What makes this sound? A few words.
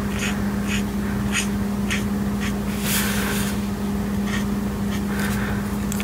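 marker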